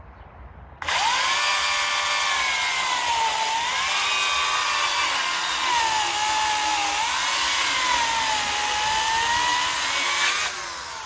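Corded Oregon electric chainsaw switched on about a second in, its motor whining steadily and dipping in pitch under load as the chain cuts through a log. Near the end the trigger is released and the whine falls away as the motor winds down.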